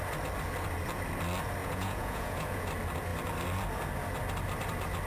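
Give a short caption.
Trabant engine running steadily at low revs through a modified exhaust, with no revving.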